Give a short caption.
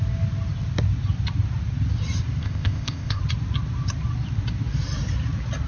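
Irregular sharp crackles and ticks from hot ash and embers under a fish roasting on a stick, with a couple of short hissing bursts, over a steady low rumble.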